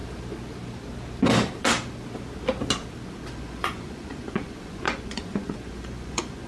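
Hard plastic clicks and clacks of a 1950s Lucite handbag being handled: two sharp clacks just under one and a half seconds in, then a scattering of lighter clicks.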